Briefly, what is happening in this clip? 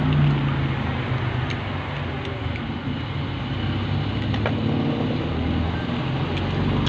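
A motor running with a low, steady hum.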